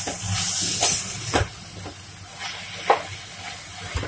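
Grated carrot halwa and khoya being stir-fried in a nonstick kadai with a steel spoon: a loud hiss of frying and stirring in the first second or so, then single scrapes of the spoon through the mixture every second and a half or so over a low sizzle.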